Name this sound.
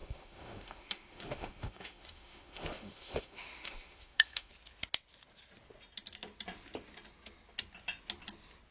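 hands handling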